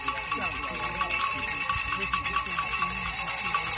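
Cowbells being rung continuously, a quick run of metallic clanks, over a low murmur of voices.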